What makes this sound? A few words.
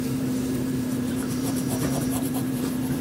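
camera cleaning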